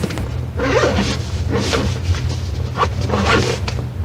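Zipper on a fabric backpack being pulled shut in several short, faint pulls.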